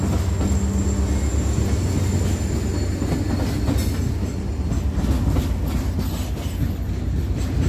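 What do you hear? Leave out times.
Freight train passing.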